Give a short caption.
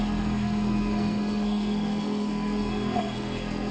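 Richpeace large-format automatic sewing machine running: a sharp click.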